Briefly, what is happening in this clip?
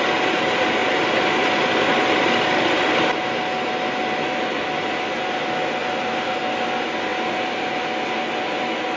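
Milling machine spindle starting up and running while an end mill cuts a pocket into a metal tool-holder block.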